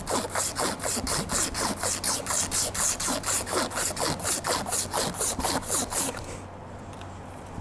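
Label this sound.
sandpaper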